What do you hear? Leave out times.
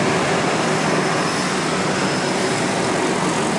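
PeruRail train passing close by, its diesel locomotive and passenger carriages making a steady rumble of engine and wheels on the track.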